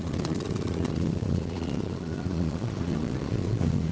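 Many motorcycle engines running together as a crowded pack of bikes moves off slowly, a steady low rumble.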